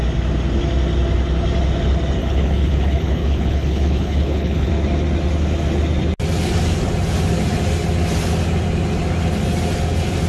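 Boat engine running steadily under way, a low drone. It breaks off abruptly about six seconds in and resumes with a brighter hiss over it.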